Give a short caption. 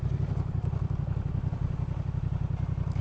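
Yamaha MT motorcycle engine running steadily at low speed, its exhaust pulsing evenly.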